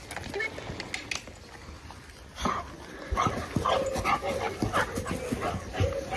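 Labrador whining: one long, thin, steady whine that starts about four seconds in and carries on. A run of short, quick sounds of the dogs moving about comes just before it, from about two and a half seconds in.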